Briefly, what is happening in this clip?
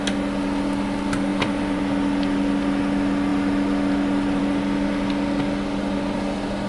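A steady electrical machine hum from workbench equipment, holding two low tones.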